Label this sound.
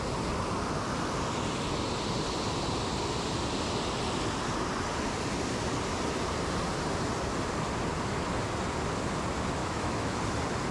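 stream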